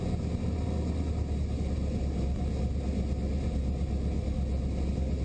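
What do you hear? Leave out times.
Bushby Mustang II light aircraft's piston engine and propeller droning steadily in cruise, heard from inside the cockpit with air rushing over the canopy.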